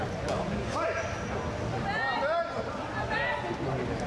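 Indistinct talk from people in a large hall, no words clearly made out, with a voice rising and falling most strongly in the middle of the stretch.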